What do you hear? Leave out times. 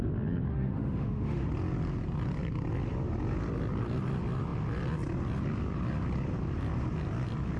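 Yamaha YFZ450R sport quad's single-cylinder four-stroke engine running hard under race throttle, its pitch rising and falling as the rider gets on and off the gas.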